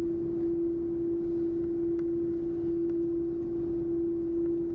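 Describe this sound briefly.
Cabin noise of an Airbus A330-300 taxiing on its GE CF6-80E1 engines: a steady low rumble with one constant tone held throughout, and a few faint ticks.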